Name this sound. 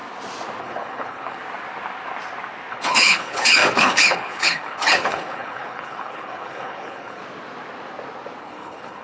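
knocks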